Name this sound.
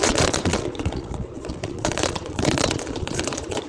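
bicycle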